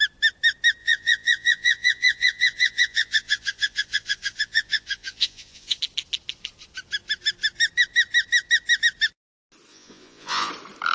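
Osprey calling: a long run of short, high whistled notes, about five a second, breaking briefly into a faster chattering run about five and a half seconds in before the whistles resume. From about ten and a half seconds in, a great egret gives four harsh croaks, roughly one a second.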